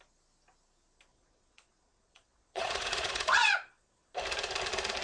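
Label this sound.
stand mixer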